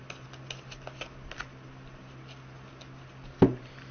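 Oracle cards being handled and drawn from the deck, with light papery clicks and taps of card stock, then one sharp knock a little over three and a half seconds in. A steady low hum runs underneath.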